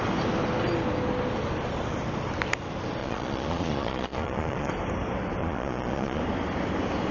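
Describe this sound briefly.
Steady drone of heavy diesel machinery at work: wheel-loader-mounted snowblowers throwing snow and dump trucks unloading.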